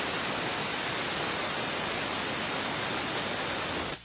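Steady loud hiss of gas escaping under pressure, cutting off about three and a half seconds in, then a faint low hum and a short click.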